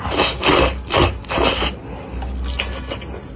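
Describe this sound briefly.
Close-miked eating of spicy noodles: chewing with repeated short, loud slurps.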